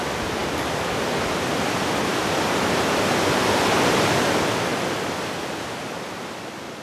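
Whitewater river rapids rushing in a steady, even noise. The sound grows a little louder about three and a half seconds in, then fades away.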